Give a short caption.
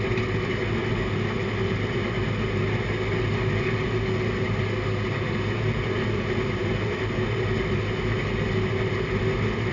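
A 175 hp two-stroke Mercury Sport Jet (XR2 motor on a jet pump) running steadily at low idle speed.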